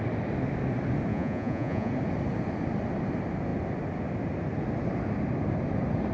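Ocean surf breaking and washing up a sandy beach: a steady rush of noise, with wind rumbling on the microphone.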